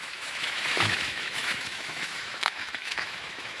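Maize leaves rustling and brushing against the person and the camera while walking through rows of tall corn, a steady hiss with a few sharp crackles and footsteps.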